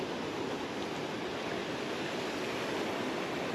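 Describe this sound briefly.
Surf washing onto a beach in a steady wash of waves, with wind on the microphone.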